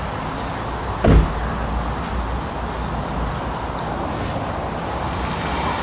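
A car door shutting once with a single sharp thump about half a second in, over a steady low background hum.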